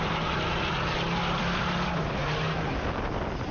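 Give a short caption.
Off-road vehicle's engine running hard under load.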